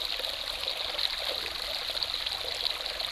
中路坑溪溼地, Puli Township - water streams
The sound of water streams, Bird calls